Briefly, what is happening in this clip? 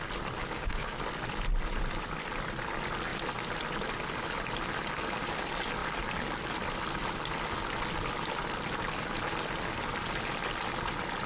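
A pot of curry simmering, with a steady bubbling hiss.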